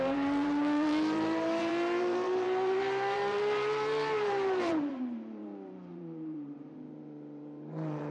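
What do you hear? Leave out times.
Porsche 911 GT3 (991.2) with a naturally aspirated 4.0-litre flat-six and a JCR titanium exhaust, making three full-throttle dyno pulls.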